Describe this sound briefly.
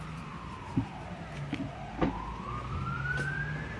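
A siren wailing.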